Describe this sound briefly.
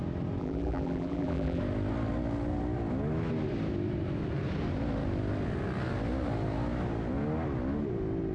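Dirt bike engine racing under hard throttle, heard from on board the bike.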